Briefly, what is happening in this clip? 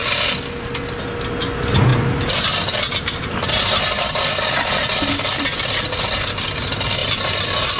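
Chain of a hand chain block rattling and clicking as an electric motor hangs from it and is guided into place.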